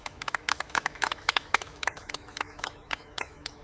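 Scattered applause from a small group of people: irregular hand claps, densest in the first two seconds and thinning out toward the end.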